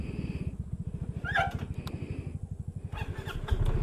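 SYM Cruisym 250 scooter's single-cylinder engine running at idle with an even low pulse, picking up near the end as the throttle opens to pull away. A brief high chirp about one and a half seconds in.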